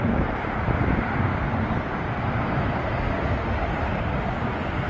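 Avro RJ100 four-engine jet climbing away after takeoff: its Honeywell LF507 turbofans at climb power, heard from the ground as a steady rumbling rush of engine noise with no distinct tones.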